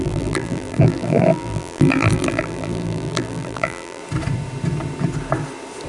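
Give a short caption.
Hands handling a Canon 60D's plastic body and a small precision screwdriver working at its base screws: low rubbing with scattered light clicks and taps.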